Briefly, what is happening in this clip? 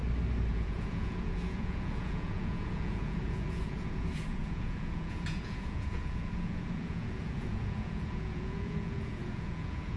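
Cabin sound of an MAN A95 Euro 6 diesel double-decker bus with a ZF EcoLife six-speed automatic gearbox under way.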